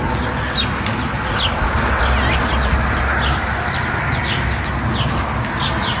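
Small birds chirping in short, scattered high calls, over a steady low background noise. The birds are hunting insects around cattle.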